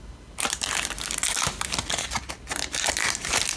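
A thin foil trading-card booster pack (Topps Match Attax) being torn open by hand, with a crackling, crinkling rip. It starts about half a second in and goes on in uneven spells.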